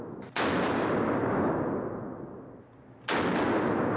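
Two shots from a Glock 19 Gen 4 9 mm pistol at an indoor range, the first about half a second in and the second nearly three seconds later. Each is a sharp crack followed by a long echo that fades over a second or two.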